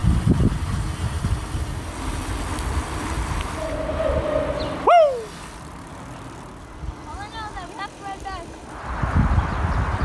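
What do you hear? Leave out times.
Rolling and wind noise from a camera moving along with a bicycle on a paved path.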